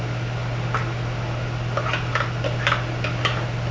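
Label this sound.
spoon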